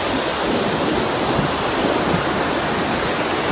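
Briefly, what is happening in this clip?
Surf breaking on a sandy beach.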